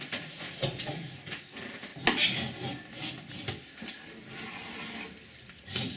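SeeSnake sewer camera's push cable being fed by hand through a toilet bowl into the drain, rubbing and scraping in irregular strokes, with one sharper scrape about one and a half seconds in.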